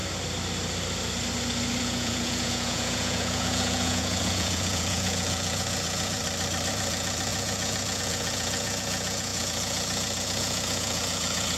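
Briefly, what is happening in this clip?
Ford Transit Connect's turbo-diesel engine idling steadily at normal operating temperature, heard close up with the bonnet open.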